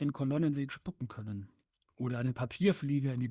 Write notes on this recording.
Produktion: Deutschlandradio Kultur/Norddeutscher Rundfunk 2009